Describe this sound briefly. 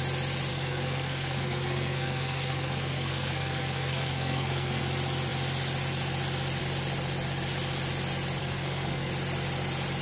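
John Deere 5045 tractor's three-cylinder diesel engine running steadily at a constant speed while the tractor is driven.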